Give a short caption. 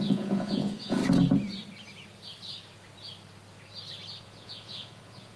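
Small birds chirping softly in the background.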